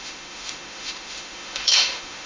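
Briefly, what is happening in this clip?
A few sharp plastic clicks as LEGO pieces are handled and fitted together.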